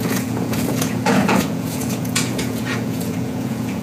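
A turtle biting and chewing its food: a few short, crisp crunches, the loudest about a second in and another sharp one a second later, over a steady low hum.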